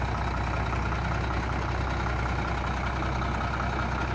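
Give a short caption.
Seddon Atkinson Strato 380 lorry's diesel engine running at low revs as the tractor unit manoeuvres slowly in reverse.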